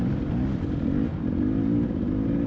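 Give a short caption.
Off-road dirt bike engine running at low speed over rocky ground, its note rising and falling over and over with the throttle.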